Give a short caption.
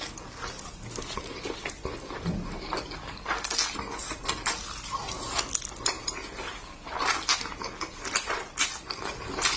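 Close-miked eating: instant noodles slurped and chewed, with many small clicks and clacks of chopsticks and a spoon against the dishes.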